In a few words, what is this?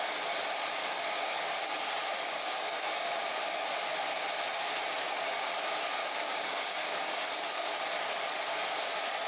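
glider airflow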